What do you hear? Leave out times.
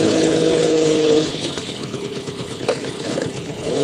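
Mobility scooter's motor running with a steady hum.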